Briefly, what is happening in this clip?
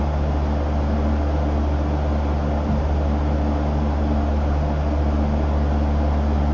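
Steady low hum with an even hiss over it, unchanging throughout: background room noise from a running fan or similar appliance.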